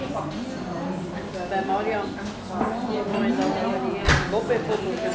Gent, België - In the pastry shop
Aux Merveilleux de Fred (name in french), Mageleinstraat. An establishment where pastries and coffee are sold : it’s delicious and friendly. Terrible and adorable grandmothers !